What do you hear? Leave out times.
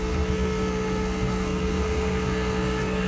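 Steady electrical hum made of several fixed tones over a faint hiss, with a few low rumbling bumps.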